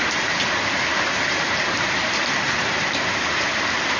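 Steady hiss with a few faint, scattered ticks.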